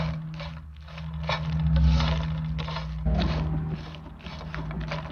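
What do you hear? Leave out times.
Dried anchovies being stirred and turned in a nonstick frying pan with a wooden spatula.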